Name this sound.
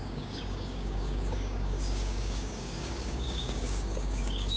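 packaging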